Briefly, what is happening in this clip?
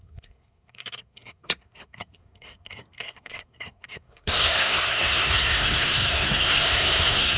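Angle grinder with a cutoff wheel cutting into the steel blade blank.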